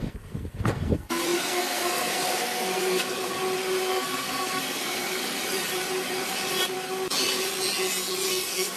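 Wood lathe running with a turning tool cutting the spinning wood: a steady hissing scrape over a constant motor hum. It starts abruptly about one and a half seconds in, after a few heavy low knocks.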